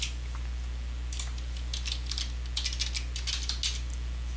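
Computer keyboard typing: a short run of keystrokes right at the start, a pause of about a second, then several quick runs of keystrokes as digits are typed in. A steady low hum sits underneath.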